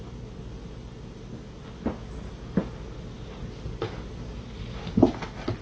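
A steady low hum with about five scattered knocks and thumps, the loudest about five seconds in.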